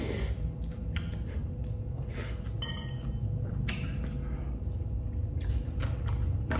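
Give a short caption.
A person slurping and chewing instant ramen noodles in irregular short bursts.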